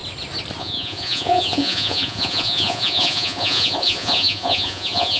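Chicks peeping: a steady stream of short, high, falling chirps, several a second, with a brief faint voice about one and a half seconds in.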